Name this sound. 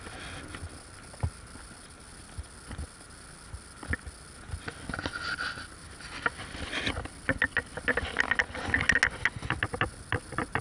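footsteps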